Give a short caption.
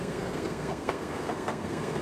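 NYC subway train running through the station.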